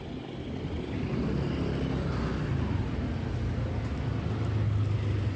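A motor vehicle engine running close by on the street, a steady low rumble that grows louder about four to five seconds in.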